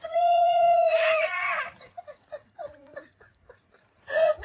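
Playful laughter: a long high-pitched squeal held on one note for nearly a second, running into giggling, then a short burst of laughter again near the end.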